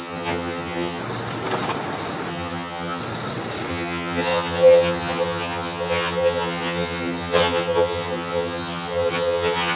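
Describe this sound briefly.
Crickets chirping in a steady, high, pulsing chorus.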